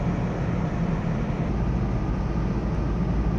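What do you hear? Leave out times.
Steady road and engine noise inside a moving car's cabin.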